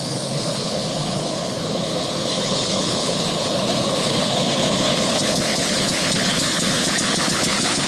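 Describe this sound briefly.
A modified pulling tractor running at full power as it drags the weight-transfer sled down the track.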